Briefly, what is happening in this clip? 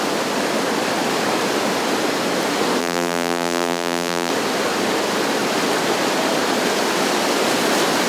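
Whitewater river rapids rushing steadily, a dense, even hiss of churning water with no pauses.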